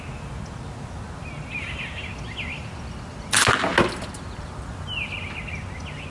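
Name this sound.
slingshot ball impact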